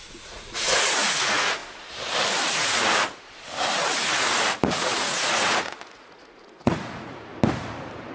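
Large firework rockets going up one after another with long loud hissing whooshes, then bursting with sharp bangs: one about five seconds in and two more near the end.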